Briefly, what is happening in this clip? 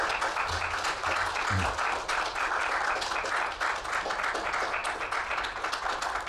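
Audience applauding, a dense, even patter of many hands clapping that goes on steadily throughout.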